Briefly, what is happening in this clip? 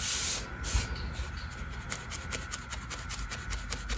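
Felting needle repeatedly stabbing wool fibre into a foam pad.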